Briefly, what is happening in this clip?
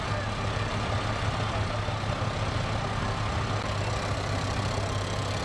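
A grey Ferguson TE20 tractor's engine running steadily at low speed as it drives slowly past, with other vintage tractor engines running behind it: a continuous low hum.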